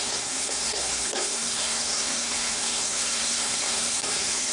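Ground beef sizzling in a nonstick frying pan while a spatula chops and scrapes it apart, with a few sharp taps of the spatula on the pan, the loudest about one and a half seconds in.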